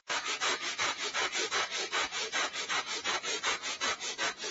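A man doing breath of fire: rapid, forceful rhythmic breathing through the nose, a quick even series of short puffs with stronger exhales alternating with lighter inhales.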